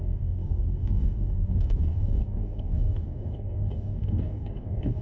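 Inside a car driving slowly in the rain: a steady low rumble of engine and tyres, with one sharp click about two seconds in and a few light ticks after it.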